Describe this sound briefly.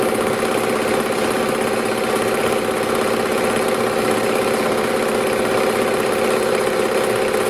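Junkers transverse vibration test machine running steadily, shaking bolted wheel nuts sideways. It makes an even, loud mechanical drone with several steady tones.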